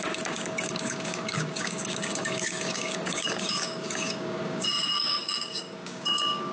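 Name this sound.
fork and bowl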